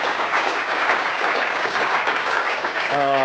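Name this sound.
audience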